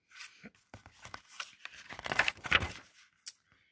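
A page of a picture book being turned by hand: paper rustling and sliding for about three seconds, loudest shortly before it stops.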